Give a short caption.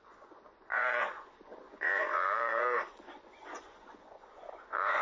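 Gemsbok (oryx) bellowing in distress over and over while a pack of African wild dogs attacks it.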